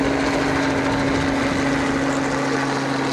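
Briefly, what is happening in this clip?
Steady drone of an aircraft engine.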